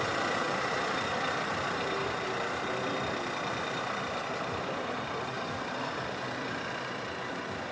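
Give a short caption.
Articulated tram passing on street track.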